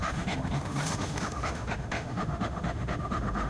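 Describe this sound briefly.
Poodle panting rapidly as it digs with its head in a hole in the dirt.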